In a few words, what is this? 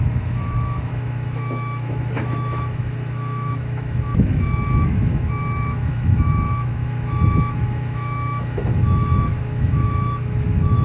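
backup alarm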